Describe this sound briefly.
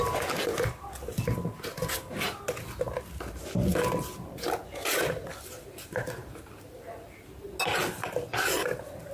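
Kitchen handling sounds: a series of irregular clicks, knocks and light clinks of utensils and dishes during food preparation.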